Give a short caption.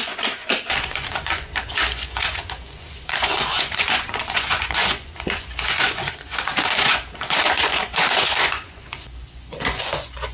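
Handheld corded vacuum cleaner running.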